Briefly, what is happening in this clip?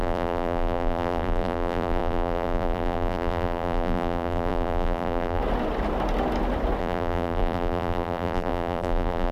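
Steady rain pouring on a roof and windows: an even hiss with faint scattered drop ticks over a low rumble.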